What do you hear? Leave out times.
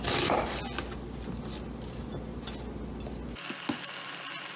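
Food prep on a plastic cutting board.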